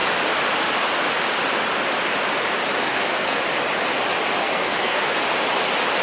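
Ocean surf washing onto a sandy beach, heard as a steady, even hiss with no single wave break standing out.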